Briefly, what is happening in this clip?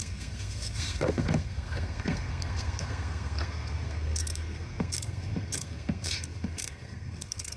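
Metal clicks and clinks of hand tools working a hose clamp on a heater hose, over a steady low hum.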